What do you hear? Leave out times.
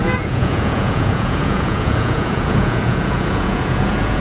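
Dense city road traffic heard from inside a moving car: a steady rumble of engines and tyres.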